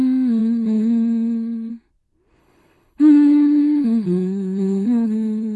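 A person humming a slow tune in long held notes. The hum stops about two seconds in, then resumes a second later, stepping down and back up in pitch.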